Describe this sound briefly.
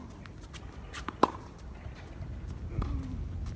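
Tennis rally on a hard court.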